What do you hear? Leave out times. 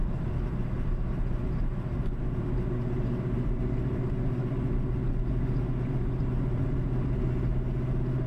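Steady low drone of cars cruising on the road: engine, tyre and wind noise heard from inside the following car, mixed with the loud unfiltered exhaust of the modified Chevy II drag car just ahead, blowing in through the open windows.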